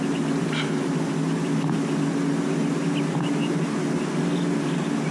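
A steady low hum, with a couple of faint taps about two seconds and three seconds in.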